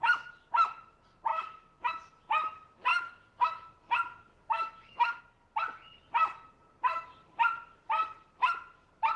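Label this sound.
dog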